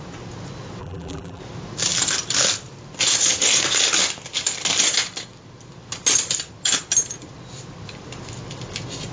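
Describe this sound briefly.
Small metal camera parts and tools clinking and rattling against each other in quick runs of sharp clicks, with short pauses between the runs, as a disassembled camera body is handled and its parts are lined up.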